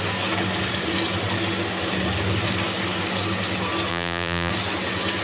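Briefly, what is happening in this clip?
Onion-tomato masala sizzling steadily in hot oil in a pan.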